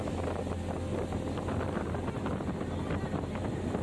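Engine of an amphibious Duck Tour vehicle running with a steady low drone while it drives, with wind buffeting the microphone.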